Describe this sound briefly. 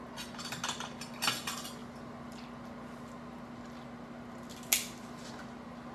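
Shellfish shells being cracked and picked apart by hand, with utensils clicking against plates. The cracks and clinks are scattered.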